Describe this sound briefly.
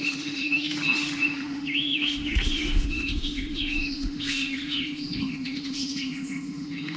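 Small birds chirping and singing, many short whistled notes, over a steady low hum.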